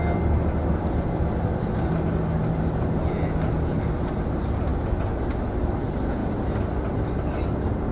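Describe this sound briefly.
Routemaster coach bus moving along a street, heard from inside: its diesel engine runs with a steady low drone, and the body gives occasional small rattles and clicks.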